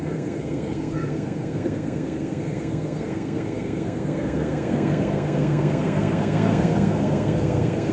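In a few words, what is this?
boat engine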